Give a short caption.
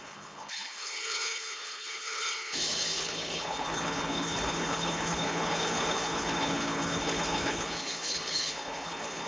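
Small bench grinder running with a steady motor hum.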